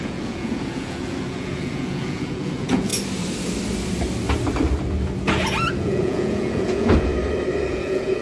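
Steady low rumble and hum inside a passenger rail coach, growing louder while passing through the gangway between two coaches. Several knocks and clatters from the sliding connecting doors break in, the loudest a thump about three quarters of the way through.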